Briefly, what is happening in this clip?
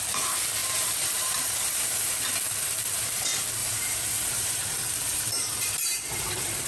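Marinated mutton sizzling and frying in hot mustard oil in a kadai as it is stirred and turned, the kosha stage of a mutton curry.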